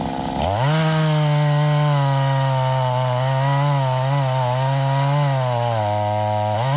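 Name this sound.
chainsaw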